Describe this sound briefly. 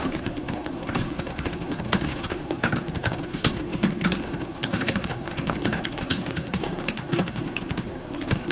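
Fast, continuous typing on a Lenovo ThinkPad X1 Carbon laptop keyboard: a quiet, dense run of light key clicks from its scissor-switch keys.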